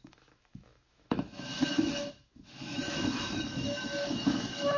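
Upturned terracotta flower pots being slid and shuffled across a wooden floor: a loud grinding scrape with a faint squeal in it, in two stretches starting about a second in and again near the middle.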